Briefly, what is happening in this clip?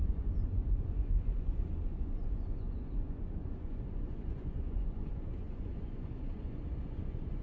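Steady low rumble of a car's engine and tyres on the road, heard from inside the car.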